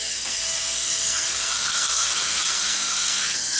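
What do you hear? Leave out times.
Steady hiss of surgical suction with the high whine of a dental implant handpiece running in the implant site.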